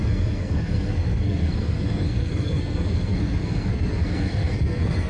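Distant freight train rumbling steadily as it climbs a mountain grade, a low, even rumble with no horn or clear engine beat.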